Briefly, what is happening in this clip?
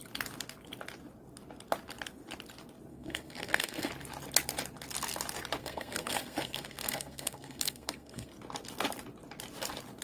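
Plastic snack bag crinkling as it is handled, and a crunchy snack being bitten and chewed, in irregular bursts with short quiet gaps.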